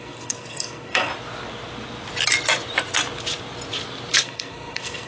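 A few sharp clicks and clinks of a small glass jar of pickles being handled, the loudest about a second in and a cluster near the middle, over a faint steady hum.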